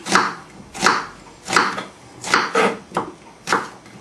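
Kitchen knife slicing through an onion and knocking down on a wooden chopping board, a steady series of knocks a little faster than one a second.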